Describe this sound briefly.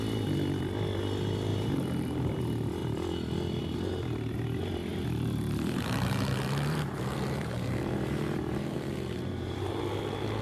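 Pit bike engine running and revving up and down with the throttle.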